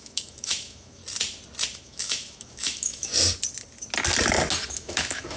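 Kitchen scissors snipping green onions: a quick run of crisp snips, two or three a second, for about three seconds. A louder handling clatter follows about four seconds in.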